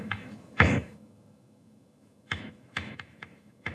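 Chalk writing on a blackboard: a series of sharp taps and short scratches, a cluster in the first second and another in the second half.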